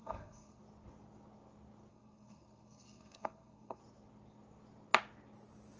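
A few sharp clicks and taps from hands handling small objects, the loudest about five seconds in, over a steady low hum.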